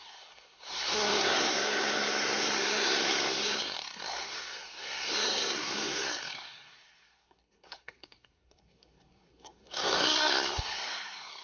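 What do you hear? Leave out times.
A 1010 W Dalot rotary hammer in chisel mode, hammering a flat chisel into a concrete and stone block.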